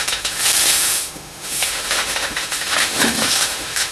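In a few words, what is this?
paper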